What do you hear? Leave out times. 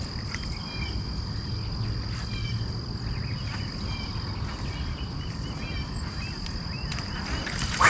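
An insect trilling on one steady high note throughout, over a louder, steady low rumble.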